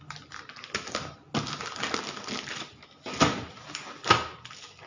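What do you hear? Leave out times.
Plastic poly mailer bags rustling and crinkling as they are folded and handled.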